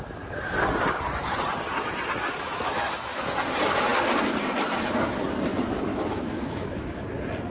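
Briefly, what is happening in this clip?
Wind buffeting the microphone.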